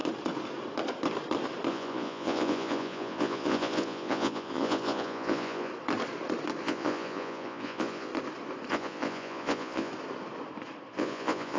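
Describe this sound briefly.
Fireworks display in a dense barrage.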